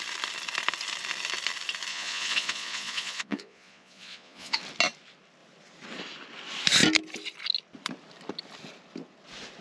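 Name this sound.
frying bacon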